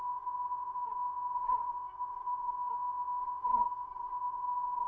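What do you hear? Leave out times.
Steady 1 kHz sine test tone filling the audio track of old silent news film.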